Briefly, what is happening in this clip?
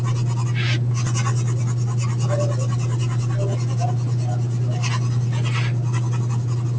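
Pencil shading on paper: short runs of soft scratchy strokes at uneven intervals, over a steady low hum.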